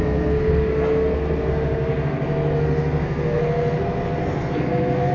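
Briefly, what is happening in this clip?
Interior ride sound of a 1985 Mercedes-Benz O405 city bus: its diesel engine and drivetrain running under way.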